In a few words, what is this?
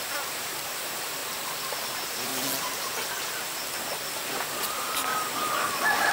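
bird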